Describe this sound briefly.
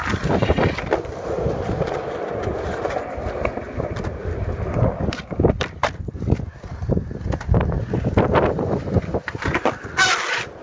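Skateboard wheels rolling on concrete, with sharp clacks of the board popping, slapping and landing.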